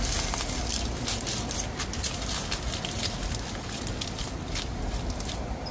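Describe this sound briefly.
Aluminium foil crinkling in irregular small crackles as it is wrapped and pressed around a peat-moss air-layer on a tree branch, over a low steady rumble.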